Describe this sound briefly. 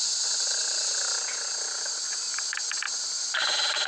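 Steady, high-pitched chorus of insects.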